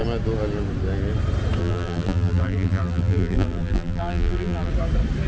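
Men's voices talking over a steady low rumble of street noise.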